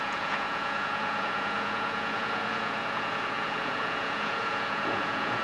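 A crane's engine running steadily as it holds and swings a catamaran hull on its straps.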